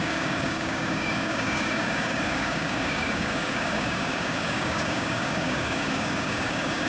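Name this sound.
vehicle engine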